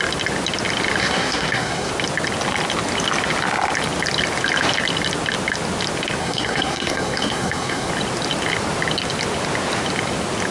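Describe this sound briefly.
Hot water poured from a metal mug onto coffee grounds in a paper filter, in several separate pours, with dripping from the filter between them.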